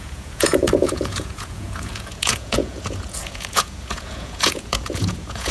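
Fingers poking and pressing a dry glitter slime, giving faint, scattered crackles and small clicks.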